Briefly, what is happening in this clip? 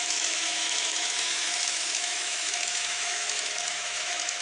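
Model electric trains running on track: a steady hiss of wheels and gearing with a steady motor whine.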